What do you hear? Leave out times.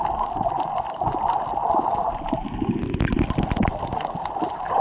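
Muffled underwater water noise picked up by a GoPro Hero 7 on a coral reef.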